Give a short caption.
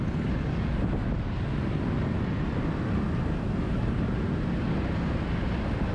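Steady vehicle and road noise, a continuous low rumble without breaks.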